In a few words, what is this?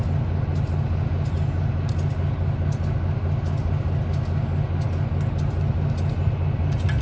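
diesel locomotive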